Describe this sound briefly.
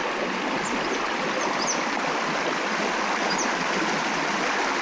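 Small creek running steadily, a constant even rush of flowing water.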